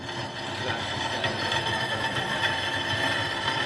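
Metal-cutting bandsaw running steadily as its blade cuts through half-inch by four-inch hot-rolled steel flat bar.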